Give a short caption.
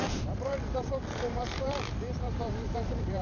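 ATV engine running under way, its pitch rising and falling repeatedly as the throttle is opened and eased.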